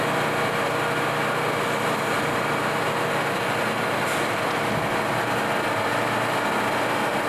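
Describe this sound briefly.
R179 subway train humming while it stands with its doors open.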